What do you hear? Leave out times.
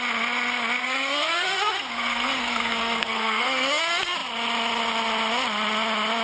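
Traxxas Revo nitro RC truck's small two-stroke glow engine, heard up close from a camera mounted on its chassis, revving up and dropping back again and again between short stretches of steady idle.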